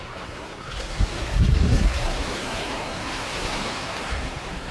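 Small sea waves breaking on a sandy beach and washing up the shore as a steady rushing hiss that swells in the second half. Wind buffets the microphone with low rumbles, loudest between about one and two seconds in.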